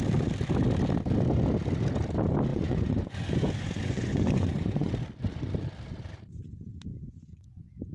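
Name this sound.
wind noise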